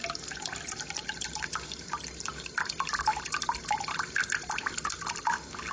Sound effects > Natural elements and explosions
Tap Water Running
A continuous soft flow of water recorded from a household tap.
atmosphere, liquid, flow